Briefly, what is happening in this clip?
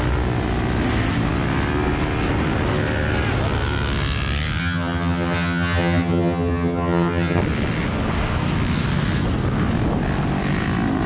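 Motorcycle and ATV engines running at speed, revving up and down, over heavy wind rumble on the microphone.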